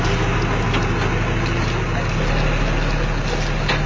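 Engine of a tracked heavy machine running steadily as its crawler track works through thick mud, with a single sharp click near the end.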